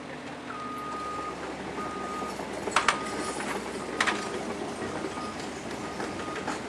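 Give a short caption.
Off-road 4WD ute crawling over boulders with its engine running under load, growing louder.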